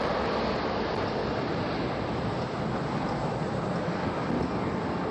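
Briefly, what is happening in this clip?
Steady, loud jet noise from Blue Angels F/A-18 Hornets flying over the field in formation.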